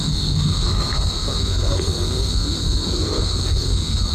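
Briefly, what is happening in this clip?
Steady chorus of insects singing, a continuous high-pitched drone, over a low rumble.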